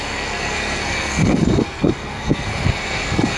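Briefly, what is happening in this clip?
A vehicle engine droning steadily, with irregular gusts of wind buffeting the microphone.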